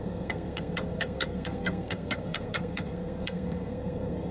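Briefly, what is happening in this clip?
An engine idling steadily.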